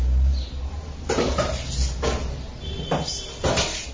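Kitchenware being handled: pots and a large aluminium basin knocked and set down on the stove, about five separate clatters, with a brief high metallic ring about three seconds in and a low rumble at the start.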